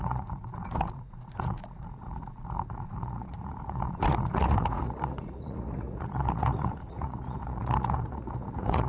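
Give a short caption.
Bicycle clattering and rattling over a rough off-road forest trail: many irregular sharp knocks from the frame and parts jolting over bumps.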